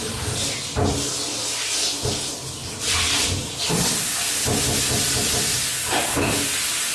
Soundscapes > Indoors
You can hear someone running a bath, that is, filling a bathtub with water. Microphones were placed in the hallway outside the bathroom to capture more ambient sound, and only one microphone was placed directly in the bathroom. However, the single tracks of this are also available.